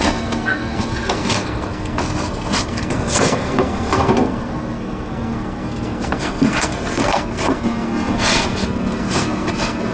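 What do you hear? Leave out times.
Food-truck kitchen ambience.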